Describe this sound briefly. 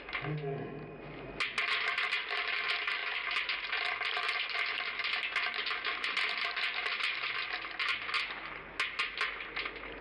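Cooling tray of an FZ94 lab coffee roaster running: a steady fan rush as freshly roasted beans are stirred.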